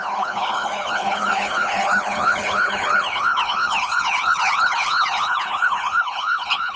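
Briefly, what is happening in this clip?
Several emergency-vehicle sirens sounding at once from passing fire, police and ambulance vehicles.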